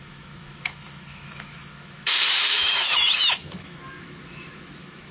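A power drill runs once for just over a second, its motor whine dipping and picking up again near the end of the run, as work goes on drilling and tapping the tank.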